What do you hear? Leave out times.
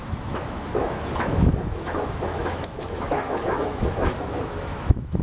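Strong, gusty wind buffeting the microphone, in uneven low rumbles and thumps.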